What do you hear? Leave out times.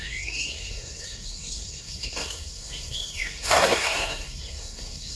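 Birds chirping steadily, with scattered footstep clicks.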